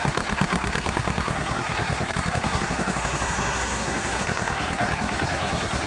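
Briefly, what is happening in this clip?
Tractor engine running with a fast, even chugging.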